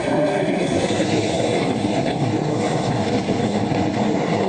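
Loud, steady roar of a large military transport helicopter flying low to land, with its rotor downwash blowing across the microphone.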